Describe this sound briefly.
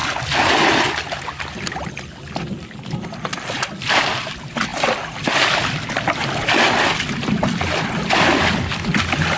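Water bailed with a plastic bucket from a shallow, muddy stream.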